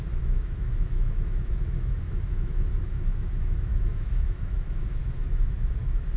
nyc - penn station - amtrak train 70 (montreal to nyc) arriving at penn station
amtrak train 70 (montreal to nyc) coming to a halt as it arrives at penn station.
NY, USA, May 2009